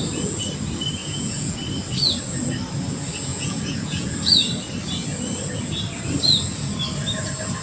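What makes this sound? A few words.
insects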